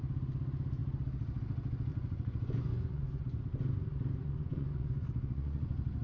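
Motorcycle engine idling steadily with a low, even beat, with a few faint clicks about halfway through.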